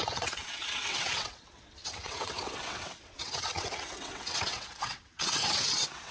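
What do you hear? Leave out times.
Mortar and stone work.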